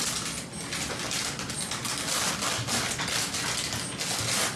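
Plastic wrapper of a graham cracker sleeve crinkling and rustling as it is opened and handled, with irregular crackles throughout.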